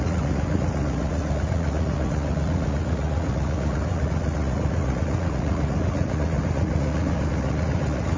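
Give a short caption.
Massey Ferguson 135 tractor engine running steadily while driving.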